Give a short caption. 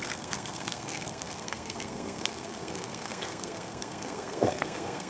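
Sausages, onions and tomatoes frying in a pan over a small wood fire: a faint, steady sizzle with scattered pops and crackles.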